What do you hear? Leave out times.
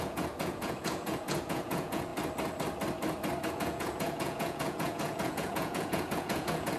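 CNY E960 computerized embroidery machine stitching out a design: the needle knocks in a rapid, even rhythm over a steady motor hum.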